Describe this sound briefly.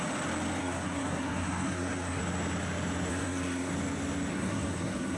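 Heavy diesel truck engines pulling under load as heavy-haulage trucks with machinery on low-loaders climb past, a steady deep drone.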